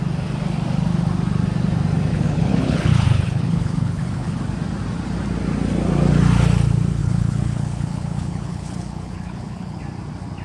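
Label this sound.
vehicle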